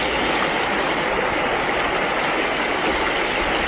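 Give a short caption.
The Indus River flowing: a steady, even rush of moving water.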